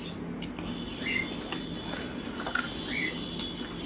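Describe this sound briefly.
A dog whining in short, high-pitched whimpers, about ten of them, begging for food. Light clicks and squelches of fingers mixing rice and curry on a steel plate come in between.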